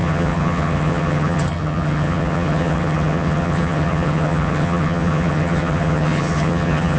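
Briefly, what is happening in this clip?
Tofaş Şahin car engine idling steadily with the alternator just refitted and its belt back on.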